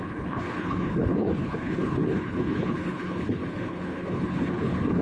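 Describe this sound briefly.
Kubota DC-105X rice combine harvester running as it harvests, a steady diesel engine drone with the machine's mechanical noise.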